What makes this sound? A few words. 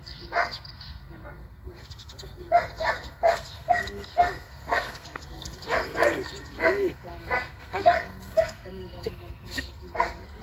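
dog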